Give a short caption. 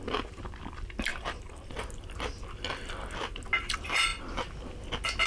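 Close-miked chewing of rotisserie chicken, with many small crunching clicks throughout.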